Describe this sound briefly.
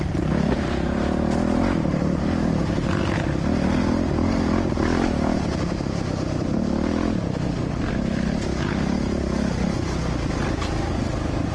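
Trail motorcycle engine running while riding, its engine speed rising and falling as the throttle is worked.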